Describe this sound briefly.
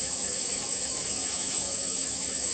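Hankook vertical lathe turning a high-tensile brass ring: a steady high hiss of the cut and of brass chips spraying against the machine guards, over a low machine hum.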